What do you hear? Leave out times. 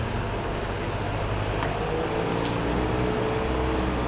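A motor vehicle's engine running, a low steady rumble.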